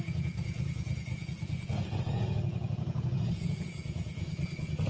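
Motorcycle engine running close by, a loud, rapid low throb that covers everything else, with a sharp knock near the end.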